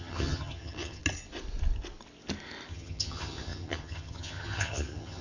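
Close-up eating sounds: a mouthful of noodles being chewed, with a few sharp clicks of a metal fork and spoon against a ceramic bowl and some low dull thumps in the first half.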